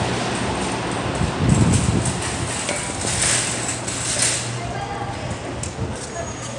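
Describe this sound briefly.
Store ambience picked up by a moving handheld phone: rustling handling noise and occasional knocks over indistinct background voices and a steady low hum.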